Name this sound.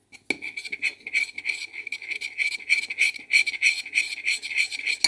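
spoon stirring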